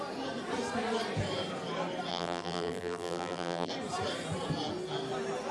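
Several people talking over one another: a dense, steady chatter of voices with no single clear speaker.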